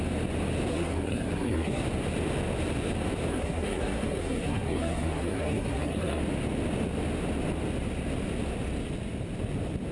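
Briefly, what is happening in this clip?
BMW F650GS motorcycle engine running steadily while riding along, mixed with the rush of wind and road noise on the onboard camera's microphone.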